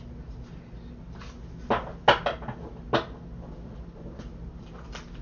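A quick cluster of four or five sharp knocks or clicks about one and a half seconds in, the second one the loudest, over a steady low hum.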